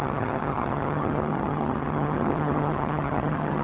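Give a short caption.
Road traffic passing.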